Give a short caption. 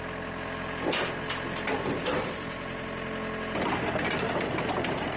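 Diesel engine of a 5-tonne mini excavator running as it drives down a trailer's ramps on its tracks, with several knocks and clanks as the tracks and blade come down.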